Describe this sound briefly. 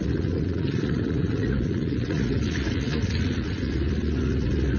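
Argo 6x6 amphibious ATV's engine running as the vehicle drives toward the listener, growing steadily louder as it approaches.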